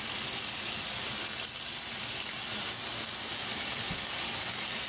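Minced garlic frying in hot oil in a skillet: a steady sizzle.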